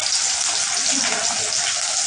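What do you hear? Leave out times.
Chopped onions frying in hot oil in a clay pot: a steady high sizzling hiss with fine crackles that slowly dies down as the onions cool the oil.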